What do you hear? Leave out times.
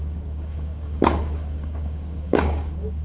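Tennis rally.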